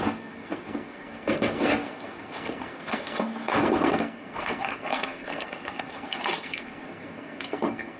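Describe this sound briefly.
Bubble wrap and cardboard packaging rustling and crinkling in irregular bursts as a gas stove and its accessories are unpacked by hand, with scattered sharp clicks and knocks.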